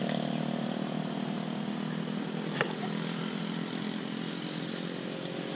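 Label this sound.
vehicle engine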